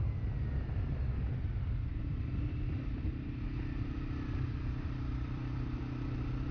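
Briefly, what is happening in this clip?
ATV engine running under way close to the microphone.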